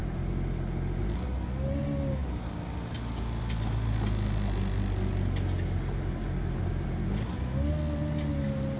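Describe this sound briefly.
Kawasaki Ultra 310LX-S jet ski's supercharged four-cylinder engine running at low speed, its pitch rising and settling back several times as the throttle is opened and eased off.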